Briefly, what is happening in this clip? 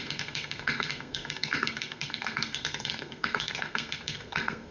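Iron165 R2 mechanical keyboard being typed on fast and continuously. It has paper-modded Feker Holy Panda tactile switches lubed with 205g0, GMK keycaps, an aluminium plate and no case foam.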